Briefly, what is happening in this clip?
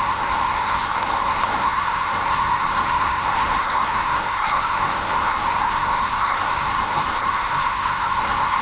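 Car recorded from inside by a dashcam: low road and engine rumble fades away as the car slows to a stop and comes back as it pulls away again, under a steady hiss that runs throughout.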